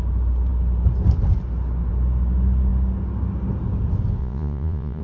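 Car engine and road noise heard from inside the moving car: a steady low drone, with a few brief knocks about a second in.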